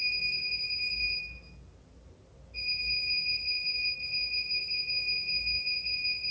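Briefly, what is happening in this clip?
A high, steady-pitched beeping tone: four short beeps.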